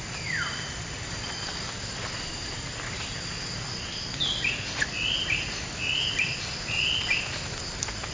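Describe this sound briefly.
Rainforest ambience: a steady high insect drone under birds chirping and calling.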